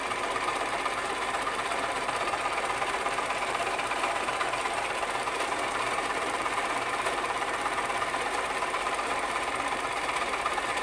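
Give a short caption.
Sewing machine running continuously at a steady speed, stitching without a pause.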